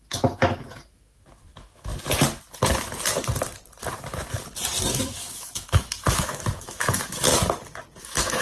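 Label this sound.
bubble wrap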